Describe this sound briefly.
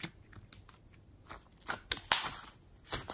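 Yellow glitter slime being stretched and squeezed between fingers, giving irregular runs of sticky clicks and crackles.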